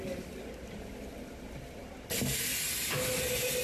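Metro train standing at a station: a low rumble, then a sudden loud hiss of air with a thump about two seconds in as the doors open, followed by a steady tone from about three seconds in.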